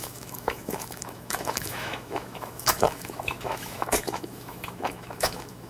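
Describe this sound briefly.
Close-miked eating of raw live small octopus (sannakji): wet slurping as the tentacles are drawn into the mouth and chewing, with many sharp wet clicks.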